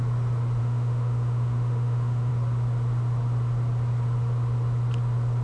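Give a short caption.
A steady low hum with fainter higher overtones, unchanging in level.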